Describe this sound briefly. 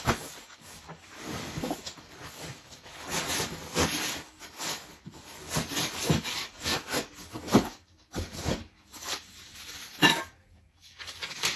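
Heavy metal frame pieces being unpacked and handled: irregular rustling of packaging with scattered knocks and clicks.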